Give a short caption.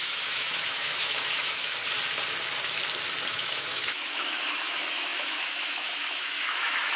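Bone-in meat frying in hot oil in a kazan, a steady sizzle.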